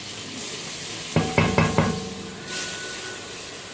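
Butter sizzling as it melts in an aluminium pot, stirred with a wooden spoon. About one and a half seconds in, four quick knocks against the pot set its metal ringing briefly.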